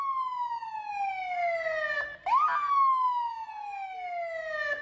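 Fire engine siren sounding loudly in two long falling sweeps. It glides down in pitch, jumps quickly back up about halfway through, falls again, and cuts off near the end.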